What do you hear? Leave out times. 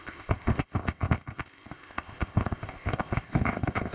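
Husqvarna dirt bike engine running on a rough single-track ride, its level rising and falling, amid frequent knocks and clatter from the bike jolting over the dirt trail.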